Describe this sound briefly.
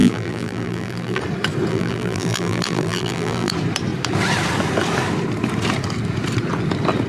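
Sharp metal-on-stone taps of a steel chisel struck into crumbly rock.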